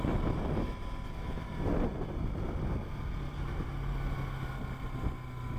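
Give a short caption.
KTM RC 200's single-cylinder engine running on the move, with wind buffeting the microphone.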